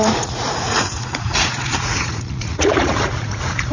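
Footsteps crunching on a gravel shore, then water sloshing as a channel catfish is let go back into the lake in the shallows, with a couple of short voice sounds.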